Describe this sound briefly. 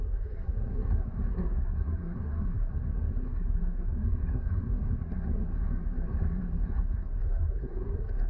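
A vehicle running steadily under a continuous low rumble, with a hum that swells and fades a few times.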